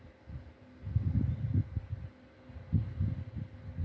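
Paintbrush dabbing and stroking acrylic paint onto a solid wooden panel, heard as irregular dull low thumps and rumbles with a sharper knock about three seconds in.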